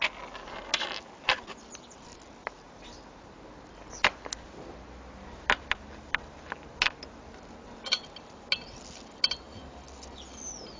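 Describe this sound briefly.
Scattered clicks, taps and metallic clinks of a screwdriver and small metal parts being handled on a cast-iron sewing-machine hand crank.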